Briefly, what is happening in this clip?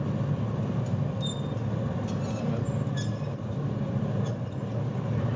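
Steady low roar of a glassworks furnace, its burner and extraction hood running.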